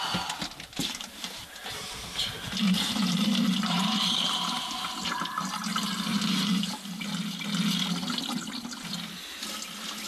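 A stream of urine running into a plastic Gatorade bottle. It starts about two and a half seconds in after a little faint handling noise, goes on steadily for about six seconds as the bottle fills to the top, and tails off near the end.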